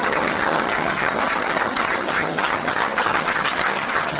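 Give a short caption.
Audience applauding steadily and at length.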